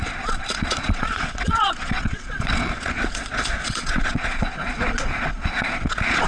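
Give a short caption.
Irregular clicks and knocks of footsteps and rattling kit, picked up by a body-worn camera on a player moving at pace, over indistinct voices.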